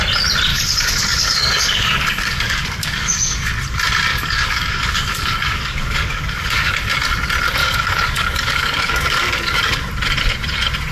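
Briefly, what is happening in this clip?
Engine oil pouring in a steady stream from a plastic can into an engine's oil filler neck, over a steady low rumble.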